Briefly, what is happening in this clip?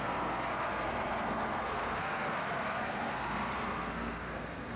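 C6 Corvette's V8 engine revving up and down as the car is driven hard through autocross cones, with short tyre squeals in the turns.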